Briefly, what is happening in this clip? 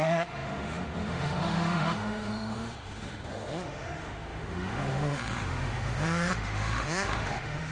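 Yamaha YZ125 two-stroke motocross bike engine revving hard and easing off again and again, its pitch climbing and dropping with the throttle and gear changes as the bike rides the dirt track.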